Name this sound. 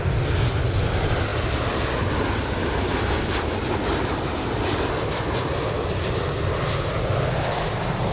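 jet airliner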